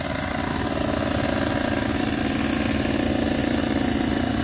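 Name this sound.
resurfacing machine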